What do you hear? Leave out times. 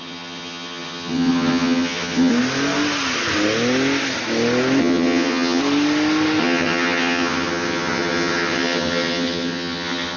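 Cars driven hard on a wet track passing one after another, their engines revving and pulling through the corner with the pitch rising and dipping on the throttle, over a steady hiss of tyres throwing spray off the wet tarmac.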